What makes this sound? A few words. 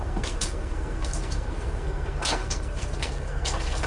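footsteps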